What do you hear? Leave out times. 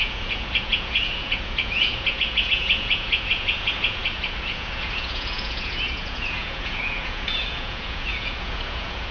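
Outdoor ambience of birds chirping, with short calls and rapid trills, over a steady low rumble.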